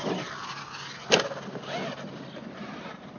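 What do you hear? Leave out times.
Team Magic E6 Trooper 1/8-scale electric RC monster truck driving over dirt, its motor whine rising and falling with the throttle over tyre noise on the loose ground. A few sharp knocks come at intervals, the truck landing or hitting the ground.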